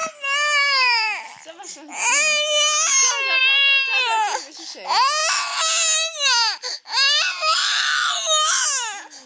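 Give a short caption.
Baby crying hard.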